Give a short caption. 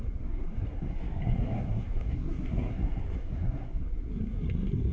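Wind buffeting a camera microphone during a paraglider flight: a steady, loud, low rumble of rushing air.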